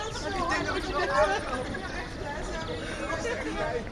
A walk through the city (part 6 - nightlife) - The Hague Nightlife
A walk through the city center on Saturday evening. (Mainly recorded on Plein). Binaural recording.